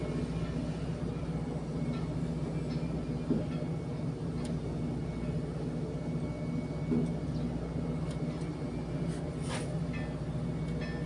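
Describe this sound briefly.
A large engine running steadily at idle, an even low hum, with a few faint clicks over it.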